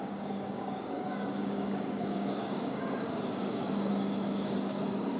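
Shinkansen train pulling into the station beside the platform, its running noise growing slightly louder. A steady low hum runs under a set of high whining tones that strengthen in the second half.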